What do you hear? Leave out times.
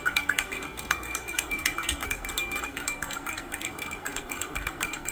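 Metal spoon stirring in a drinking glass of water, clinking rapidly and continuously against the glass.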